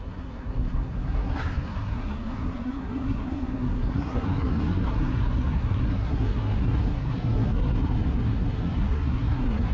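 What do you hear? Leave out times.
Wind rumbling on the microphone while on the move.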